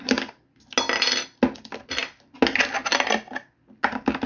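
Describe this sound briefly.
Plastic clock radio case being wiped and handled on a wooden table: cloth rubbing over the ridged plastic, with irregular knocks and clatters as the unit is gripped and shifted.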